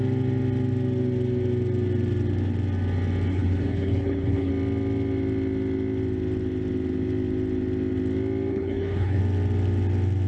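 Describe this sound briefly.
Mercury 150 outboard motor running steadily at speed under way.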